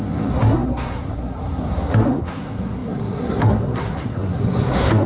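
Roll-forming line running, its press die striking about every second and a half over a steady machine hum.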